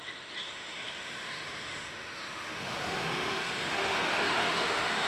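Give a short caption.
Street traffic.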